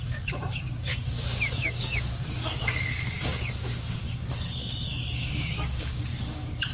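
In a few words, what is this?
chicken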